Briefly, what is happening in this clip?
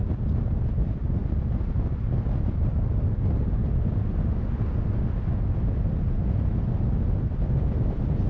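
Wind buffeting the microphone of a camera mounted on the roof of a moving car, a steady low rumble mixed with the car's road noise.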